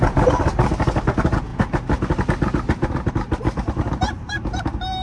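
Porsche Cayenne's swapped 4.8-litre V8 exhaust crackling in a rapid, irregular run of pops and bangs, heard from inside the cabin. Near the end a man lets out an excited shout.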